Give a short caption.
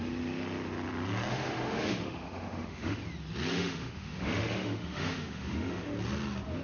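Monster truck engines revving hard, the pitch climbing and dropping again and again, with repeated sharp bangs and crunches as the trucks drive onto and crush a row of junk cars.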